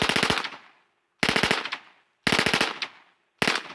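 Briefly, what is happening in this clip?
Soviet PPSh-41 submachine gun firing 7.62x25mm Tokarev on full auto at its very fast cyclic rate of about 900 rounds a minute.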